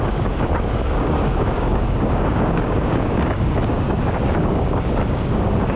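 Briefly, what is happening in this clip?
Steady wind noise buffeting the microphone of a moving vehicle, with low road rumble underneath.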